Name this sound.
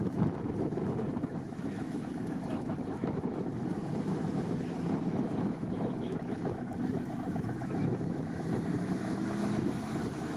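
car engine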